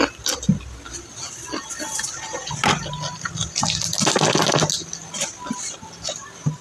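Close-miked eating sounds: crisp bites and wet chewing of a raw cucumber slice. A sharp crunch comes about two and a half seconds in, and a louder stretch of rapid chewing follows about a second later.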